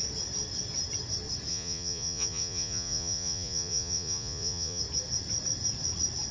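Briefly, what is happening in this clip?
Crickets chirping in a high, steady, rapidly pulsing trill, with a few faint clicks here and there.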